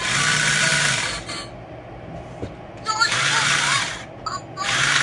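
Opened-up walking duck toy's small geared motor and gearbox whirring in three short bursts of about a second each, set off by pressing the toy's head touch sensor.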